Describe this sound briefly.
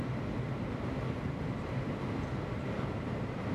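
Steady low rumble inside the cabin of the Shanghai Maglev train running at around 400 km/h and still gaining speed toward its top speed of about 430 km/h, with a faint steady whine above it.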